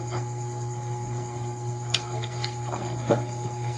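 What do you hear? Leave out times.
Close-up eating sounds: a person chewing pancit noodles and fried dried fish (daing), with scattered wet mouth clicks and smacks, a handful of them sharp, over a steady low hum.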